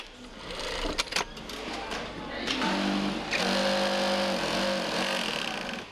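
Industrial sewing machine stitching fabric, running in a steady burst of about three seconds from about halfway, preceded by a few sharp clicks.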